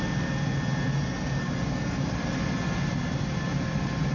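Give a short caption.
Small Kubota tractor's engine running steadily under load, driving a front-mounted snowblower that is throwing snow, heard from inside the cab. A steady high whine sits above the engine sound.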